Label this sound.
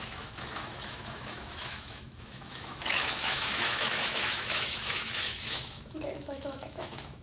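water bottle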